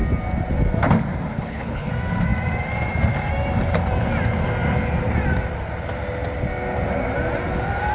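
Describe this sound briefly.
Caterpillar 299D3 compact track loader's diesel engine working hard as it pushes snow with its plow, a steady low rumble whose pitch rises and falls again and again.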